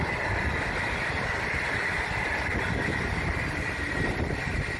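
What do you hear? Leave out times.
Long passenger train passing at speed.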